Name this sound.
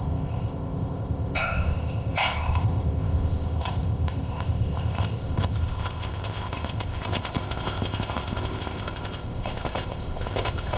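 insects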